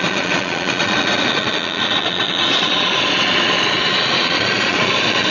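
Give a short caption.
Small electric motors and gearboxes of RC model trucks whining as they drive, over a steady background of hall noise and distant voices.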